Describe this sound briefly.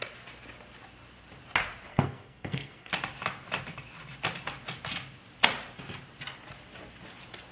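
Scattered plastic clicks and knocks as a Lenovo ThinkPad T430 laptop is handled on a table, turned over and its battery pushed into the battery bay.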